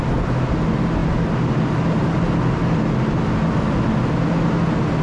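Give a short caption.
A ship's machinery running with a steady low hum and a faint steady whine above it, unchanging in level.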